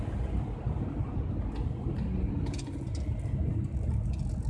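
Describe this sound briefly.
Car engine running under way with tyre and road noise on a wet track, heard from inside the cabin.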